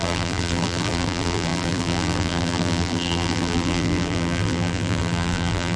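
Small fountain jets in a garden water feature splashing in a steady trickle, with a faint steady hum that stops about four and a half seconds in.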